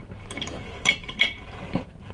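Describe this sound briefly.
Small steel wrench clicking and clinking on the turbine-housing bolts of a Garrett GTX3582 turbocharger as they are snugged down, irregular sharp metallic clicks with a short ring.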